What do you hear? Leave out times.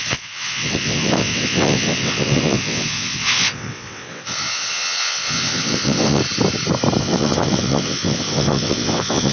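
Oxy-acetylene cutting torch cutting through a steel go-kart frame.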